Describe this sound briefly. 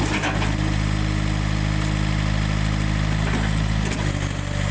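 2005 John Deere 110 tractor loader backhoe's diesel engine running steadily while the front loader is worked up and down. A higher tone comes and goes several times over the engine, and there are a few sharp clunks.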